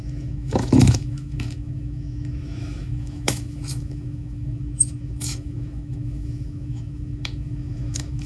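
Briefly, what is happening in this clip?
Scattered clicks and taps of paper and craft supplies being handled on a tabletop.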